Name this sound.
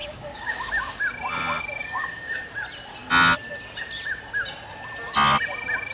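wildebeest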